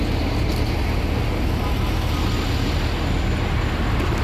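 City bus engine idling at the kerb, a steady low rumble, with street traffic noise.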